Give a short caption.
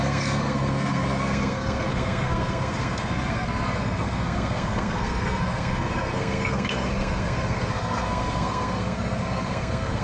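New Holland TD590 tractor engine running steadily while pulling a plough across the field.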